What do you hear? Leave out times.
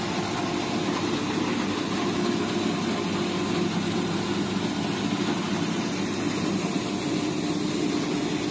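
Machinery of a PET bottle recycling and washing line running: a steady, unchanging mechanical drone from the motor-driven crusher, conveyors and wash tank.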